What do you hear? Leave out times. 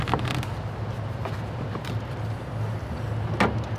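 Ratchet and hand tools clicking as the air cleaner housing is fastened down.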